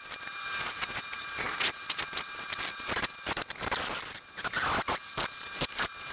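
Bandsaw cutting curves through a thick wooden board: a steady high-pitched whine from the running saw under the uneven rasp of the blade in the wood, which swells and eases as the board is fed and turned.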